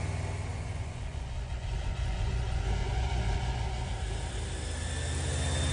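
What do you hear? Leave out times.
Airboat engine and propeller running hard, a loud steady drone whose pitch shifts a few times as the throttle changes.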